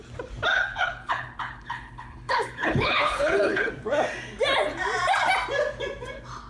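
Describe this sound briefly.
A boy and others in the room laughing.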